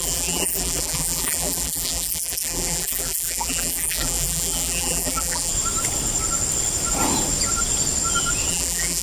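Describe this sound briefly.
Jungle riverside ambience with a steady high-pitched insect drone.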